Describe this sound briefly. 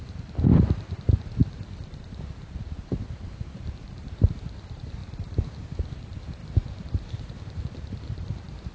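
Scattered soft knocks and clicks of Lego pieces being handled on a rug, over low rumbling handling noise.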